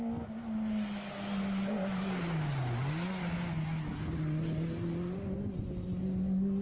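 A small Talbot rally hatchback's engine passing at speed: a high, steady engine note that dips as the driver lifts off about two and a half seconds in, then climbs again as it accelerates away, with a rush of tyre and wind noise as the car goes by.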